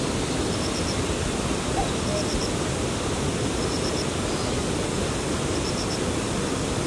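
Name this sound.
insect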